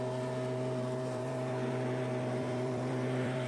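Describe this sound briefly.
Stihl handheld two-stroke leaf blower running steadily at an even speed.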